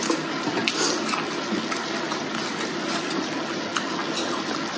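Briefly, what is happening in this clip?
Broth simmering steadily in an electric hotpot.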